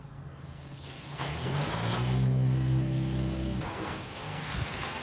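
Garden hose spray nozzle spraying water onto a car, a steady hiss that starts suddenly about half a second in. A vehicle engine hums in the background through the middle for about two seconds, then fades out.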